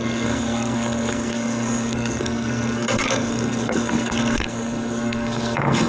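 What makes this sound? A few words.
hum and clicks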